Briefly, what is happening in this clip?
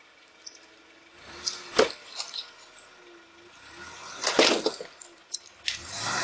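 Car tyre rolling over and crushing small plastic toys and plastic tubs of slime.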